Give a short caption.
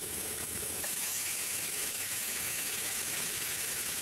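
Spice-rubbed tilapia fillets frying in smoking-hot lard in a cast iron skillet, giving a steady, even sizzle.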